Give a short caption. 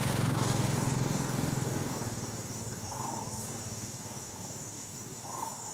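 A motor vehicle's engine passes by.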